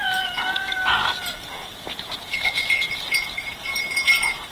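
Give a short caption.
Akitas play-wrestling, giving short high whines and yelps.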